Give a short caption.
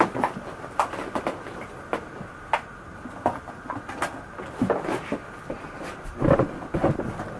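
Makeup products being rummaged for and handled: irregular clicks, knocks and rustles of cases and containers being picked up and moved.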